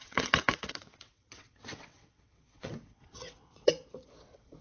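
A fork clinking and scraping against a metal cooking pot while cheese powder is stirred into cooked pasta: a quick run of clicks in the first second, then a few scattered taps, one with a brief ring near four seconds.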